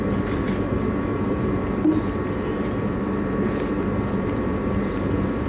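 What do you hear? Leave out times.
A vegetable sauce thickened with cornstarch slurry cooking in a frying pan, over a steady hum, with about eight sharp clicks of a utensil against the pan spread through.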